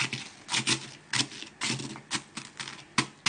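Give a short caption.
Wooden pestle crushing dry rusks (biscottes) in a wooden mortar.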